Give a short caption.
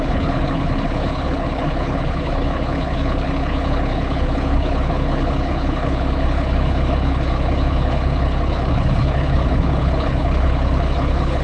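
A 2000 Mack RB dump truck's diesel engine running steadily with the dump bed raised on its hydraulic hoist.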